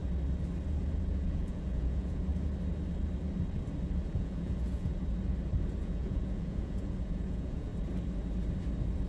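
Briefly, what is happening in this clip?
GMC Yukon SUV driving slowly along a snow-covered track, heard from inside the cab: a steady low rumble of engine and road noise.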